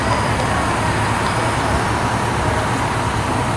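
Steady low rumble of vehicle traffic and engines, unbroken throughout.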